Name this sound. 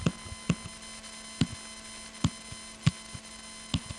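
keyboard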